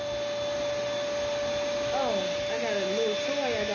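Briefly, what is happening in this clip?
A corded vacuum cleaner running steadily: an even rush of suction with a constant motor tone.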